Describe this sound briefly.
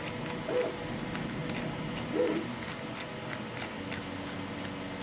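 Hard 3D-printed plastic nut and bolt parts being handled and screwed together: scattered light clicks and ticks of plastic on plastic.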